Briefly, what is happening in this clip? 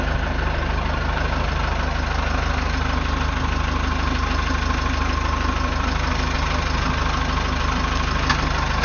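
Tucker Sno-Cat engine running at idle. After a brief break, heavy machinery engine noise continues louder, rising a little in pitch, while a backup alarm beeps in a steady, evenly spaced series.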